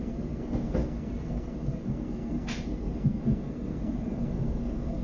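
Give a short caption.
Passenger train carriage running along the rails, heard from the rear of the train.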